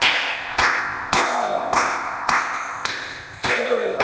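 Sharp, evenly spaced percussive hits, about two a second, each echoing briefly in a large hall, keeping a steady beat for dancers rehearsing a routine.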